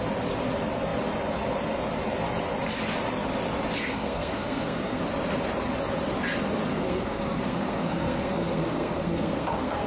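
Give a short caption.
Steady cooking hiss under a large aluminium pot of onions and curry leaves. A few short splashes and sizzles come as handfuls of wet raw mutton are dropped into it.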